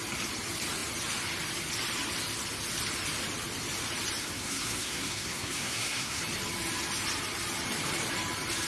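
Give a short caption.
Steady hissing factory-floor noise around a wire-harness assembly line.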